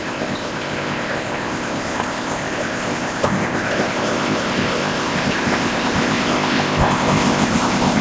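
A small rocky stream splashing and gurgling over a little cascade. It grows steadily louder as the water is approached.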